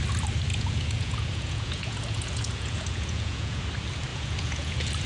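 Shallow creek water running and trickling over rocks, with small scattered drips and splashes over a steady low rumble.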